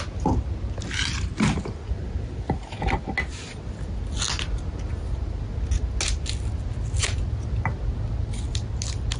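Papery skin being peeled and torn off fresh garlic cloves by hand: faint, irregular crackles and small tearing sounds.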